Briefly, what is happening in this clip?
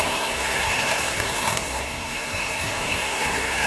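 Philips electric hand mixer running at low speed, a steady motor whine. Its beaters churn thick choux pastry dough with eggs and scrape against a stainless steel bowl.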